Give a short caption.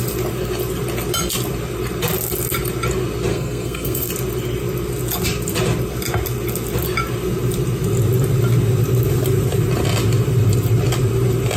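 Someone eating chicken with their hands: chewing, with scattered small clicks and knocks of food and fingers on a plate.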